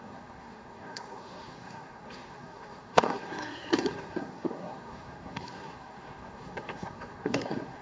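Tennis ball struck by rackets in a rally on a grass court: single sharp hits spaced a second or so apart, the first two loudest, over faint crowd ambience.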